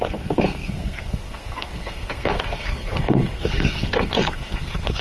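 Choppy water slapping and knocking against a plastic sit-on-top kayak hull in irregular splashes, with wind rumbling on the microphone.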